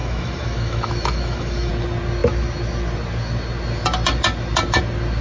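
A metal spoon clinks sharply against a stainless-steel sauté pan, once near the middle and then five or six times in quick succession near the end, over a steady low background hum.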